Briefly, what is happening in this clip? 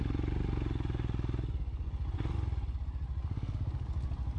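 Royal Enfield Scram 411's single-cylinder engine running as the bike is ridden over rough dirt, the engine note easing off and picking up again several times. A few knocks and clatter come from the bike jolting over bumps.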